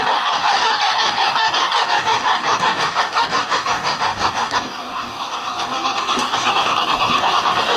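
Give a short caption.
Hornby A3 Flying Scotsman model with an SWD U-Drive steam sound file playing through its tender speaker: a steady steam hiss while it stands.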